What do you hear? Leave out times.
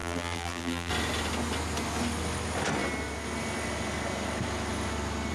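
Komatsu PC300-5 excavator's diesel engine running under hydraulic load, its pitch rising and falling as the boom and bucket work.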